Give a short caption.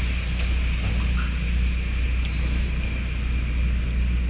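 Hurricane-force wind and driving rain making a steady low rumble, heard from indoors through window glass.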